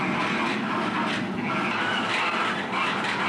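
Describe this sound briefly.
A steady mechanical drone with a faint held whine, unchanging throughout, with a few soft knocks over it.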